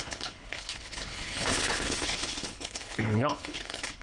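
Lure packaging crinkling and crackling as it is handled and opened by hand, busiest and loudest about halfway through.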